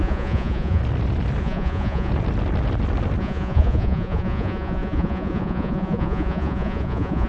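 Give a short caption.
Wind buffeting the microphone of a moving motorcycle at about 50 to 70 km/h, a loud, steady rush heaviest in the low end, with the bike's engine and tyre noise underneath.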